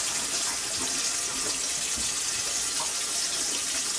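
Steady rush of water running down a kitchen sink drain through a newly installed basket strainer and PVC tailpiece and trap, during a full-sink leak test.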